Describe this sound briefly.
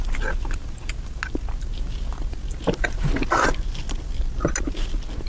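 Close-miked eating of chicken rice porridge.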